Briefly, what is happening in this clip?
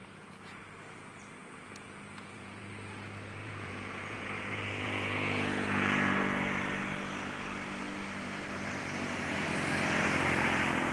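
Road vehicles passing by, each one swelling and fading away.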